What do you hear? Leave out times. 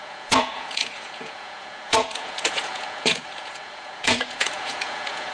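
Axe blows into a dead, dry ash log during hewing.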